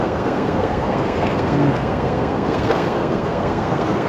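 Steady rushing of a fast-flowing river around a person wading in it.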